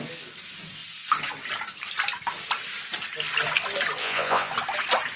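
Water pouring and splashing, as in washing up, with scattered knocks and clinks of dishes.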